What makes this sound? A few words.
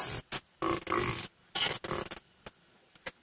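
zip tie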